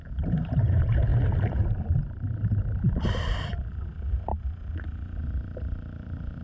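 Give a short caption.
Diver breathing through a regulator underwater.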